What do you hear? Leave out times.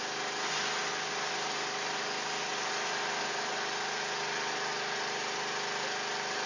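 Pressure washer running steadily: a constant motor hum with a hiss over it.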